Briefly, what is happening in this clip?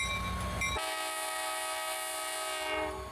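EMD SD40-2 diesel locomotive leading a freight train past at low speed.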